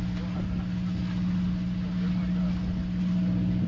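A fishing boat's engine running with a steady, even low hum.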